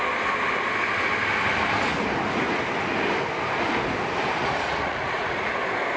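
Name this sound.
electric train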